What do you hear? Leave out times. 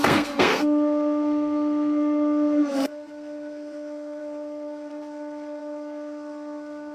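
Hydraulic press running with a steady, horn-like hum with overtones.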